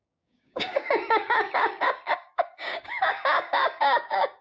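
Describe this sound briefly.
A young woman laughing hard.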